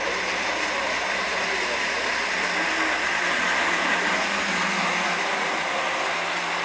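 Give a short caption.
Model train running along layout track.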